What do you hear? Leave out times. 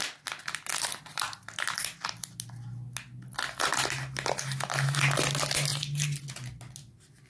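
Foil seal of a Kinder Joy egg crinkling and tearing as it is peeled off.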